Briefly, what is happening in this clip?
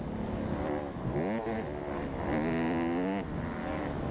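Honda CRF150R's single-cylinder four-stroke engine racing, its revs climbing and dropping back over and over as the bike is ridden hard around a motocross track, with wind rumble on the microphone.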